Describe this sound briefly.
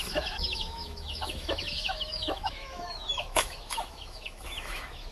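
Chickens clucking, with many short high cheeps and small clicks throughout.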